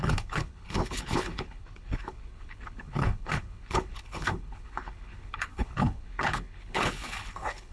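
Corner-rounder punch on a Stampin' Up! envelope punch board being pressed through designer paper at each corner in turn, giving sharp clicks, often in quick pairs, every few seconds. Paper rustles as it is turned and slid against the board between presses.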